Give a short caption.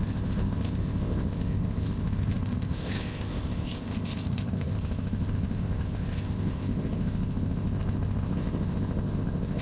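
Small outboard motor running steadily as the skiff moves, with faint clicking from a conventional reel as the trolling line is cranked in.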